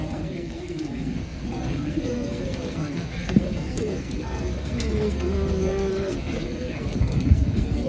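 Draft horses' hooves stamping on the dirt track under the faint chatter of spectators' voices, with a few heavier thumps near the end as the team moves off.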